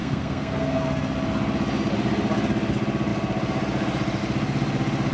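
Heavy-haulage truck's diesel engine running steadily as it slowly pulls a loaded multi-axle low-loader trailer.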